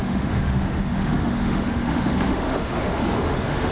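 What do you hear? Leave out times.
Wind rushing over an action-camera microphone on a moving bicycle, with the hum of a motor vehicle's engine mixed in.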